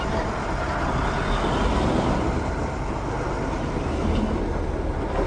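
Steady truck engine running, a continuous low rumble.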